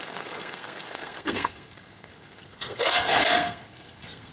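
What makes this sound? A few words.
rain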